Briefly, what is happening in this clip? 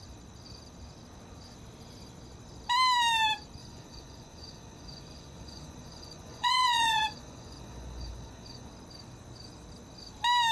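An alarm clock beeping: soft, quickening beeps build up.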